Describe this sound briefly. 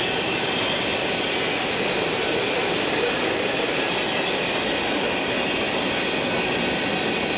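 Mixed freight train cars rolling past on the track: a steady, unbroken running and rattling of steel wheels on rail, with faint high-pitched wheel squeal.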